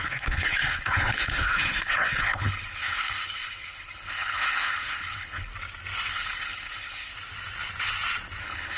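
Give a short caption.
Skis carving down a groomed piste: a scraping hiss of ski edges on snow that swells and dips with each turn, with wind buffeting the camera's microphone.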